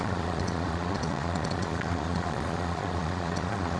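Steady background hum and hiss with a scattered handful of faint, sharp computer clicks, from mouse or keyboard use.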